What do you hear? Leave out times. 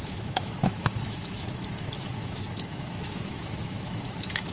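Screwdriver and metal parts clicking and tapping as a stand fan motor's end cover is unscrewed and handled.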